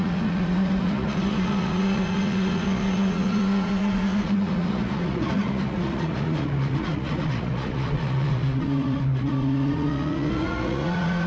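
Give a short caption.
Opel Astra TCR race car's turbocharged four-cylinder engine heard from inside the cockpit, held high in its revs.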